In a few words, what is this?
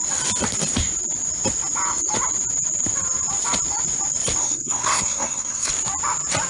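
chicken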